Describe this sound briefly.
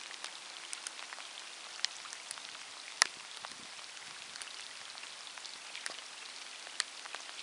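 Steady rain falling on a river, an even hiss with scattered sharp taps of drops striking close by.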